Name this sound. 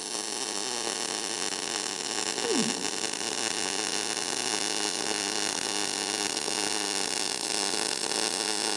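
welding arc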